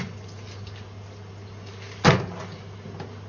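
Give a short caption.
Cold Steel Spectre knife with a San Mai III blade cutting up a raw chicken on a plastic cutting board: scattered knocks and clicks of the blade and bird against the board.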